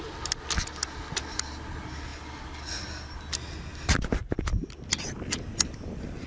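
Steady low motor hum under scattered sharp clicks and knocks from a fishing rod and baitcasting reel being handled, with a louder clatter of knocks about four seconds in.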